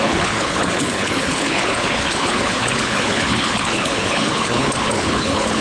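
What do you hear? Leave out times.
Miniature railway train with a Class 73 model locomotive running steadily along the track, heard from on board: a continuous rumble of wheels on rail with a faint steady low hum underneath.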